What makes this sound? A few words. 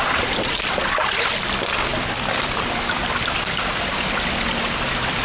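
creek water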